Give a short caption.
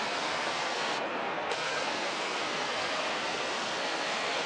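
Waterfall swollen with brown floodwater pouring down stepped rock, a steady loud rushing of water.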